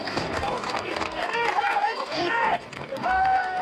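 A crowd of voices shouting and calling out over one another, with a long falling shout starting near the end.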